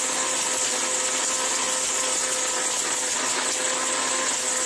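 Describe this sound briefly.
Orpat mixer grinder running steadily at speed, its stainless-steel jar grinding whole turmeric into powder: a steady motor whine over a grinding hiss.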